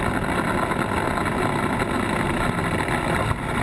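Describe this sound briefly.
Polaris RZR side-by-side driving over a gravel and dirt track: steady engine and drivetrain noise mixed with tyre noise on the loose surface, heard from a camera on its front bumper.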